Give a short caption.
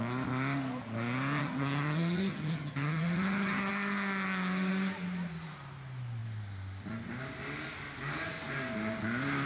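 BMW E30 rally car driven hard, its engine revving up and dropping back again and again through gear changes and corners, with tyres squealing.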